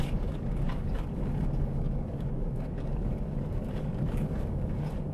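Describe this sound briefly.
Steady engine and tyre noise heard from inside a truck cab while driving on a dirt road, with a few short clicks or rattles.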